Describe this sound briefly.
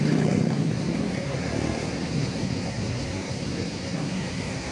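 Street traffic: motor vehicle engines running.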